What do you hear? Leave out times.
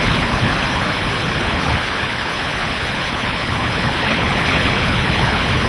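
Hurricane-force wind and driving rain.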